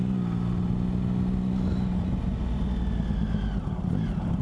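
Motorcycle engine running at low, steady revs while the rider feathers the clutch, holding it half engaged to smooth the power delivery. About halfway through, the steady engine note gives way to a rougher, uneven rumble.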